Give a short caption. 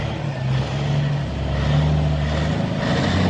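Diesel engine of a Kenworth K100 cabover semi-tractor running under way.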